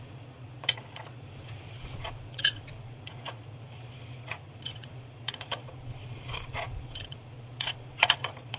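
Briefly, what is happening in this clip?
Irregular light metallic clicks and clinks of a hand wrench working on the bypass oil filter housing's fittings.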